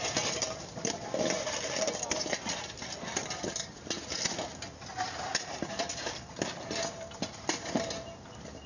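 Dry brush and twigs crackling and rustling, with many irregular snaps and clicks as branches and vines are handled and trodden on.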